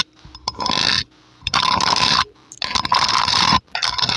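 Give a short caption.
Long polished fingernails scratching across the metal mesh grille of a microphone, close up, in quick strokes broken by short pauses.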